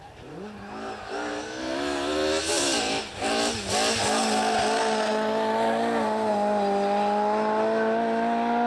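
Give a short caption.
Ford Sierra RS500 Cosworth rally car's turbocharged four-cylinder engine at full throttle, its pitch climbing and dropping sharply again and again through gear changes and lifts.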